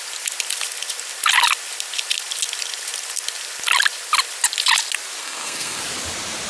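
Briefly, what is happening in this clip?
A hand cutting tool crunching through the upper of a composite-toe safety shoe, to cut it open. Faint, in short groups of quick cuts.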